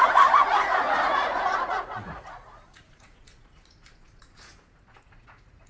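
A man laughing, a loud breathy laugh lasting about two and a half seconds, then faint scattered clicks as he eats noodles from a bowl with a fork.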